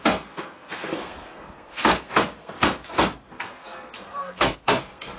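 Gunshots at close range: about ten sharp cracks, mostly in quick pairs a third of a second apart, with pauses of up to two seconds between them.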